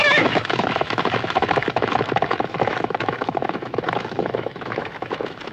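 A horse whinnies once, a short call near the start, then a fast, dense clatter of hooves carries on to the end.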